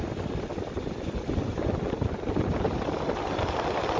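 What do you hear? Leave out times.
Steady rush of wind over a phone microphone held outside the window of a Toyota Hilux on the move, mixed with the tyres rolling over a gravel road.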